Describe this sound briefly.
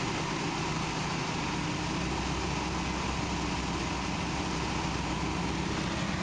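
Yak-52's nine-cylinder M-14P radial engine and propeller running in flight, heard from inside the cockpit; the engine note shifts up and down in pitch as the plane manoeuvres.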